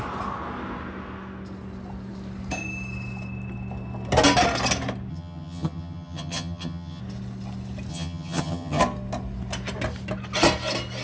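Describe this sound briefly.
Hot-noodle vending machine humming through its countdown.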